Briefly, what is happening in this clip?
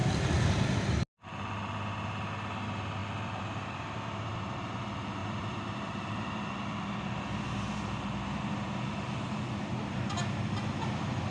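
Road traffic.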